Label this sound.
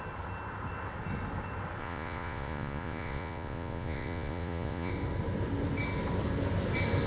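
passenger train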